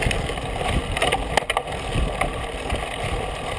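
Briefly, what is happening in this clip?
Steady rumble and wind buffeting on the microphone of a camera mounted on a wide-tyred mountain bike rolling fast over a dirt trail.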